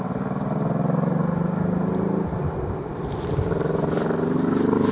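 An engine's low, steady drone with a pitched hum, easing off about two and a half seconds in and building again, with a few faint clicks in the second half.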